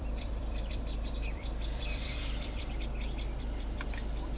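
Young owls calling among short bird chirps, from a nature documentary soundtrack playing over the car stereo. A steady low hum runs underneath.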